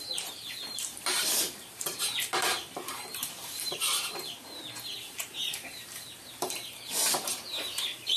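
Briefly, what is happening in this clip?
Metal forks and spoons clinking and scraping on ceramic plates while two people eat noodles, in scattered short clicks with a few sharper knocks.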